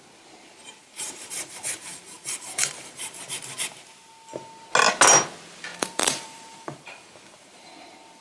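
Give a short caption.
Chef's knife cutting through the stem of a bunch of small bananas on a plastic cutting board: soft scrapes and small clicks, broken by a few sharp knocks of the blade on the board.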